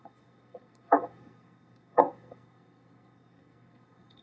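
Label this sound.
pencil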